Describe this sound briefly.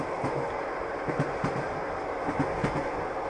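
A moving train heard from inside the carriage.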